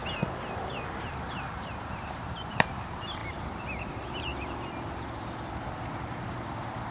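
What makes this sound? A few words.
birds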